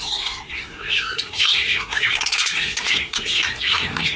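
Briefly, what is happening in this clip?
Budgerigars chattering and chirping in a steady stream of fast clicks and warbles, with wing flutters and a few soft bumps.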